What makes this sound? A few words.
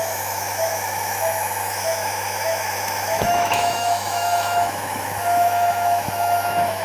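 patient monitor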